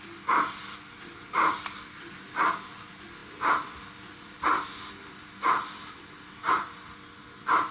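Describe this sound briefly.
Steam-exhaust chuffs from an H0-scale model of a Prussian G 8.2 steam locomotive, played through its sound decoder.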